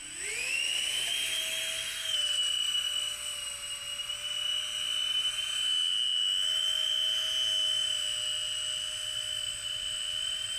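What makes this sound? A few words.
ducted fan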